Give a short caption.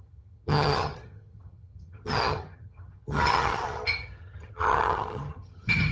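A person's hard, rhythmic breathing while exercising.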